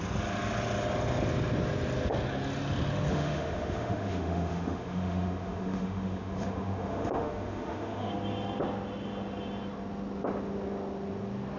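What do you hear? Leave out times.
Car engines revving hard, rising in pitch, as the cars spin on loose dirt.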